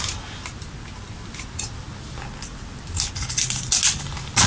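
Scissors cutting open a foil trading-card pack: a few faint clicks, then from about three seconds in a quick run of crisp snips and foil crackles.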